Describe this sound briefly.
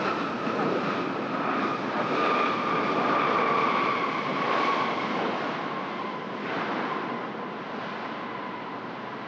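Jet airliner engines at close range.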